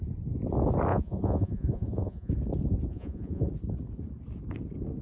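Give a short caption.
Wind gusting on the microphone outdoors, with footsteps along a trail.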